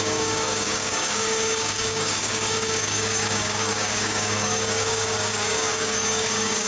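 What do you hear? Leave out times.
Align T-Rex 250 electric RC helicopter in flight: a steady buzzing hum from its motor and main rotor, with a constant hiss on top.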